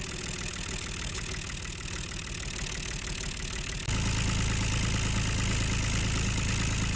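An engine idling steadily with an even rapid pulse. About three and a half seconds in it steps up abruptly, louder and with a stronger low hum.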